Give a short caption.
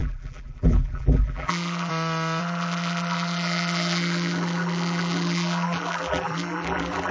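Chainsaw running at high speed and cutting a rough-sawn board, its pitch dropping each time the chain bites into the wood.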